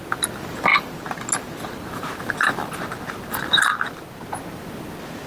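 Hands handling a small paperboard packaging insert and a USB cable: a handful of short crinkles and clicks, the loudest about two and a half and four seconds in.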